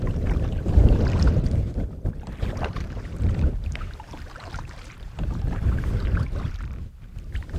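Wind buffeting the microphone in gusts while a kayak is paddled, with water splashing around the hull.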